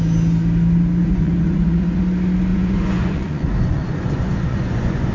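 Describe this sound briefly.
A car driving, with a steady engine drone and low road rumble.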